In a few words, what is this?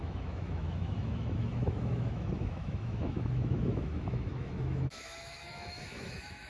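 wind noise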